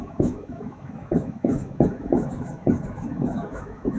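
Pen writing on an interactive display board: about ten quick taps and short scratching strokes as a word is handwritten.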